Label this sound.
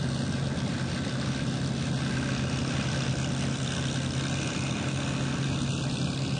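engine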